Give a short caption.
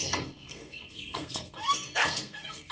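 A dog moving about and being handled, with irregular knocks, scuffs and clicks.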